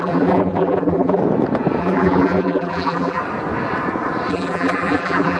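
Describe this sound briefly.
K-180G2 turbine of a radio-controlled model jet in flight: a steady jet rush.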